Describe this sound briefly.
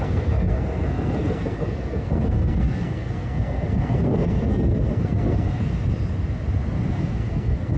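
NJ Transit Multilevel passenger cars rolling slowly past close by: a steady rumble of wheels on rail with repeated clicks as the wheels cross rail joints.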